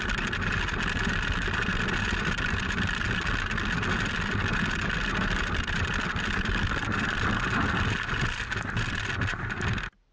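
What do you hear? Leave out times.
Steady rushing noise of a wooden toboggan sliding fast down a snowy track: its runners on the snow and wind on the sled-mounted microphone.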